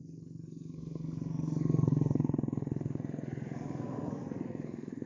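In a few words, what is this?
motorcycle engine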